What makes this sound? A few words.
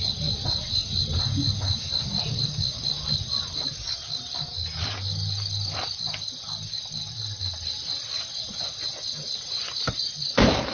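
insects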